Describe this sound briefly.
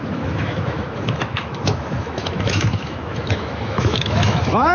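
Scattered metallic knocks and clanks from work on a steel tower structure, over a steady rushing noise.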